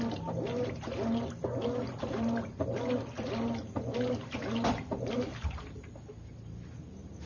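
Consul 13 kg top-load washing machine agitating: the agitator swishes the clothes back and forth through the water at about two strokes a second, with a gurgling slosh on each stroke. The agitation stops about three-quarters of the way through, leaving a faint steady hum.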